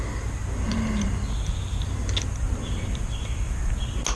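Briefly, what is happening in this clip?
Small metal fishing-reel parts being handled and fitted back together during reassembly of an old Daiwa reel.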